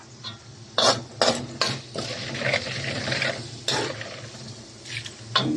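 A metal ladle scraping and clacking against a wok as it scoops annatto seeds out of hot oil: a handful of sharp knocks with scraping in between.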